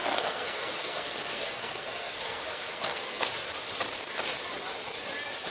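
Indian Railways passenger coach rolling slowly out of a station, heard from the open door: a steady rumble of wheels on rail, with several sharp clicks from about halfway as the wheels pass over rail joints.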